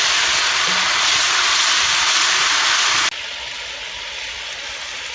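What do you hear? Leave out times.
Pieces of pork leg sizzling as they fry in an iron wok over a wood fire, stirred with a wooden spatula.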